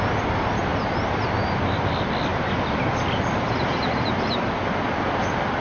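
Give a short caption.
Whitewater rapids of a rocky river rushing steadily, with small birds chirping now and then above the water.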